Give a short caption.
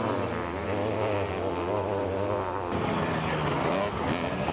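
Sidecar motocross outfits' motorcycle engines racing, rising and falling in pitch as the riders open and close the throttle through the track. Several machines overlap.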